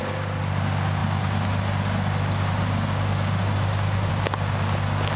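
John Deere 2032R compact tractor's three-cylinder diesel engine running steadily at a constant speed, a deep even hum.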